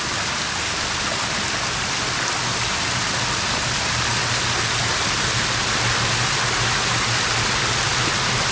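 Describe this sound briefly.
Water spilling and splashing down a tiered stone waterfall into a shallow pool.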